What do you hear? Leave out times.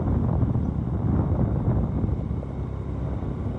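Wind buffeting the microphone over the running of a motorcycle on the move, a steady low rumble that gusts.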